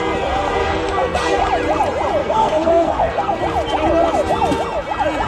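A siren in a rapid yelp, its pitch swinging up and down several times a second. Underneath it, long steady horn blasts are held and fade out about five seconds in.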